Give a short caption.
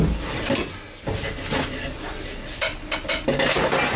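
Metal engine parts and hand tools clinking and clattering on a workbench during an engine teardown: single knocks scattered through.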